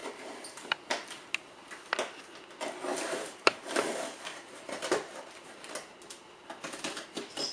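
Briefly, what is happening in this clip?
Packing tape being peeled and torn off a cardboard shipping box, with irregular scratches, rustles and sharp clicks.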